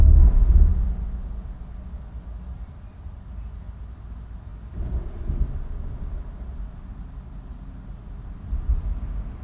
Ringaudai, Lithuania - Under a highway bridge
Highway bridge, recorded from below. Bridge structure is bumping and reverberating from the traffic passing by above and below the bridge. Recorded with ZOOM H5.
1 May 2020, 12:00